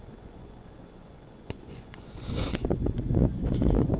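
Wind buffeting a small head-worn camera microphone in a steady rumble, with a few handling clicks and knocks. About two and a half seconds in comes a brief splash as a largemouth bass is let back into the lake.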